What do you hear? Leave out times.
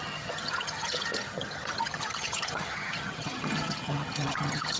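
Hands washing small needlefish in a clay bowl of water: water sloshing and splashing, with many small irregular wet splashes and clicks as the fish are rubbed and turned over.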